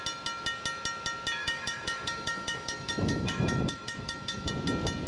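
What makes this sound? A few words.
crossing bell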